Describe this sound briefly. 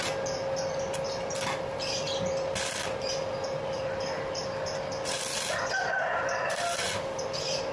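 Stick arc welding on a steel LPG cylinder: several short bursts of crackling as a bracket is tacked on, over a steady hum.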